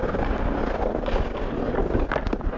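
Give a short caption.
Steady rushing noise picked up by a hockey goalie's body-worn Bluetooth microphone on the ice.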